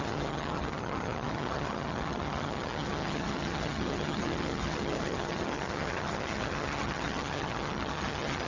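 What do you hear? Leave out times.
Wind buffeting the microphone.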